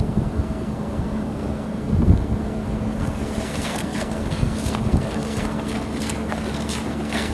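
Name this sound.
wind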